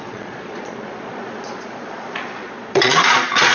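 A quiet stretch of faint handling noise. About two and a half seconds in, two short, loud clattering knocks and scrapes follow as a glass jar and a bowl are handled on the kitchen counter.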